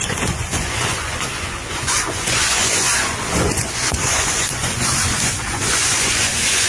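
Dry grass, twigs and forest-floor undergrowth rustling as a hand reaches in among fallen branches to pick a bolete mushroom, with two sharp snaps a little over three and a half seconds in, about half a second apart.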